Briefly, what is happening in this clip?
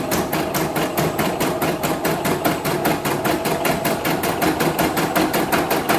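CNY E960 portable embroidery machine stitching a design, its needle working in a rapid, even rhythm over the motor's hum.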